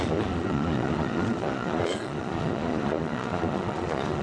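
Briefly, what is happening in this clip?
Alishan Forest Railway narrow-gauge train running steadily, its wheels rattling over the track, heard from aboard a passenger car.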